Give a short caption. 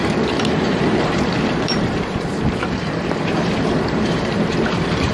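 Steady wind noise on the microphone with water moving along the hull of a motor yacht in a canal lock, and a few light clicks.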